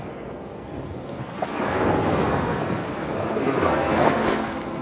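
Ocean surf: waves washing in and breaking, swelling about two seconds in and again near four seconds.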